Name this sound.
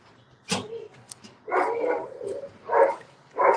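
dog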